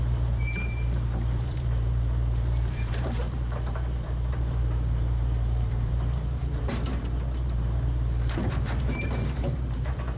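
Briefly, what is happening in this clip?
Well-drilling rig's engine running at a steady low drone, with a few sharp metal knocks and clanks as the steel mud pit is lifted back onto the rig.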